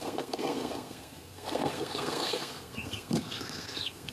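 Young chicks peeping in short, high, falling chirps, over a soft scraping of a PVC pipe being handled and marked with a felt-tip marker. A single sharp click about three seconds in.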